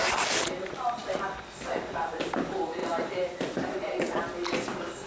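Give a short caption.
Speech in the background.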